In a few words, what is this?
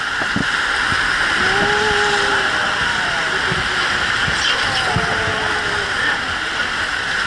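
river rapids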